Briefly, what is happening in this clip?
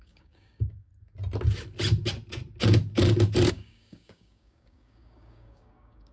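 Cordless impact driver driving screws through radiator brackets into timber behind the wall, in several separate runs with pauses between.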